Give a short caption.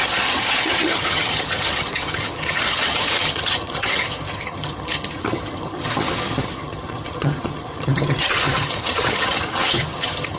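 Plastic packaging crinkling and rustling in irregular bursts as wrapped bidet toilet seat parts and a bagged hose are handled, with scattered clicks and knocks of hard plastic.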